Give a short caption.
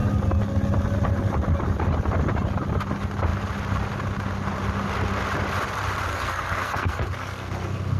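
Sea Ray motorboat under way, its engine running with a steady low hum, mixed with the rush of water past the hull and wind on the microphone.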